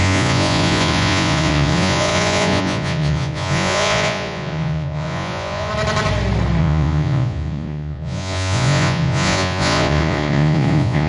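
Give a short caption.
Demolition derby car engines revving hard, their pitch rising and falling again and again as several cars accelerate and back off.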